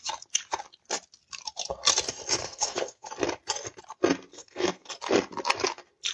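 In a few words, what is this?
ice chewing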